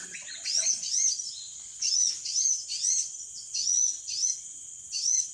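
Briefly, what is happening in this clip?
Small birds chirping.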